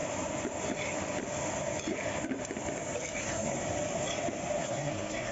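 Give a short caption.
Steady roar of the cooking fire under a pan of boiled soft-shell turtle meat being sautéed and lightly fried, with small crackles from the pan.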